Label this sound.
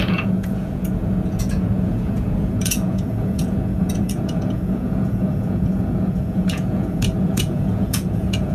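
hammer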